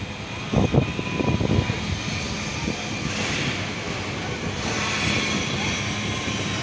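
A steady engine drone with a low hum, its hiss growing stronger about halfway through; it cuts off abruptly near the end.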